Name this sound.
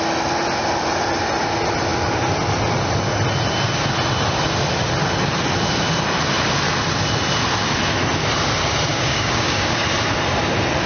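jet engine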